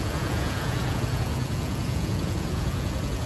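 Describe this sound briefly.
Street traffic: a slow line of vans and motorcycles passing, heard as a steady low rumble, with voices mixed in.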